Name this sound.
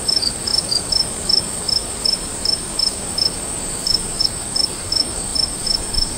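cricket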